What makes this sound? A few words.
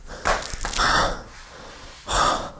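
breathing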